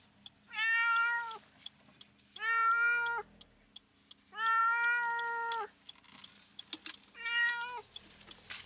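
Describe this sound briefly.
A cat shut in a mesh pet carrier in a car meowing loudly over and over.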